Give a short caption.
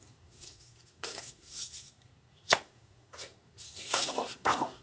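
Paper and a plastic stencil being handled and rustled.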